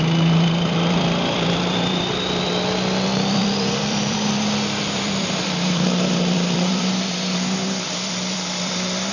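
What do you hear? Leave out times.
A pulling tractor's turbocharged diesel engine runs at full throttle under load, with the engine note climbing gradually in pitch.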